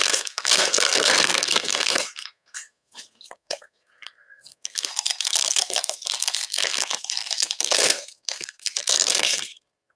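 Plastic wrapping of a Panini Prizm football cello pack crinkling and tearing as it is ripped open by hand. A short lull of a couple of seconds follows, then more crinkling with a few sharper crackles near the end as the inner pack is pulled open.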